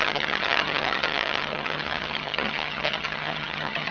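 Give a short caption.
Horse-drawn cart rolling along a gravel road: a dense, continuous rattle and crackle of its wheels, with a steady low hum underneath.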